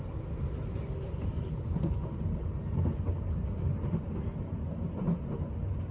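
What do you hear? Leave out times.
Inside the carriage of a Nankai limited express Southern train running along the line: a steady low rumble from the wheels and running gear.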